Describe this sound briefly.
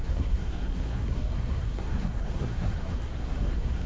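Steady low rumble of an aircraft's engines and airflow, heard from on board, with a faint high whine over it.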